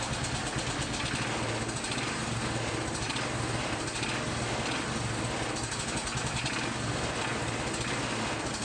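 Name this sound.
lawn mower engine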